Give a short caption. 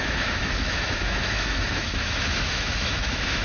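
Steady rush of wind buffeting the microphone and water rushing along the hull of a sailboat sailing close-hauled in heavy wind, with spray coming aboard.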